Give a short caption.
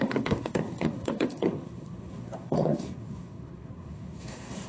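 Cutlery clinking and knocking against a dish: scattered single taps.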